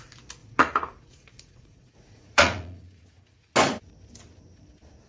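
A few sharp clacks and knocks of tools and metal being handled and set down, the loudest three spread out at about a half, two and three and a half seconds in.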